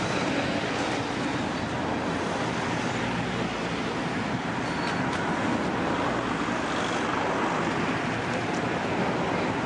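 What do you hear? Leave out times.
Steady road traffic: cars and a van passing close by, with a continuous mix of tyre and engine noise.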